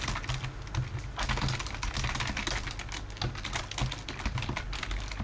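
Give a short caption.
Computer keyboard being typed on quickly and continuously, a steady stream of key clicks as C++ code is written.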